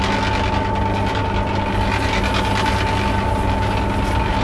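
Steady mechanical drone with a constant high whine over a low hum, starting abruptly.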